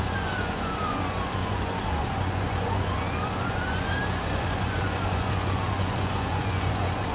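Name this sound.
siren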